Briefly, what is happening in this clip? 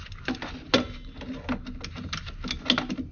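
Sheet-metal engine tin on a VW Bay Window bus's air-cooled engine being pried and worked loose with pliers: a run of irregular metal clicks, clinks and scrapes, with a few louder knocks.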